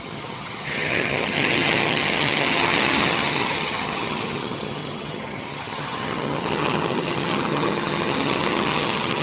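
Low sea waves breaking and washing up a sandy beach: a steady surf wash that swells up about half a second in, eases off, and swells again about six and a half seconds in.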